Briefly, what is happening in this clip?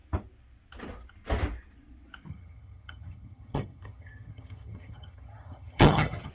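Scattered knocks and clicks of a repairman working at the back of a refrigerator.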